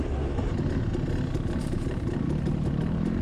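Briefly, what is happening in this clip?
Dirt bike engine revving up and down over and over as it is ridden.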